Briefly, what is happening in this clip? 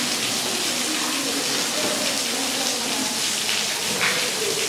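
Thin waterfall spilling over a sandstone cave ledge and splashing onto the rocks and pool below: a steady hiss and patter of falling water.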